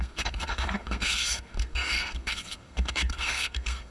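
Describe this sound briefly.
Handling noise on an action camera's microphone as the camera is moved: irregular scratching, rubbing and clicking over a low rumble, starting suddenly.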